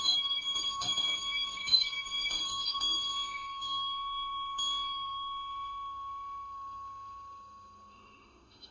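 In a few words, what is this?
bell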